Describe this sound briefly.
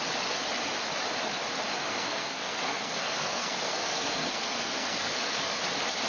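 Rushing stream water running over rocks, a steady rush with no break.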